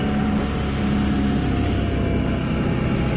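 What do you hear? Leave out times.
Quad bike (ATV) engine running under way. Its note rises and falls gently as the speed changes.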